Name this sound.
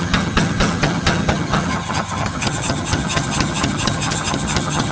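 power hammer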